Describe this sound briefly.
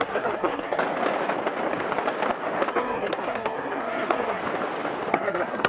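Many fireworks and firecrackers going off at once, countless bangs and crackles running together into one continuous noise with no pause.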